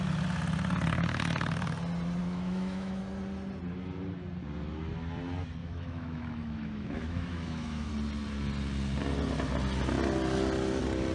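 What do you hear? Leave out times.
Motorcycles passing one after another at speed, each engine's pitch falling as it goes by.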